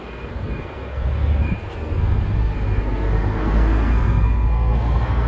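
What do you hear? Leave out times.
Road traffic.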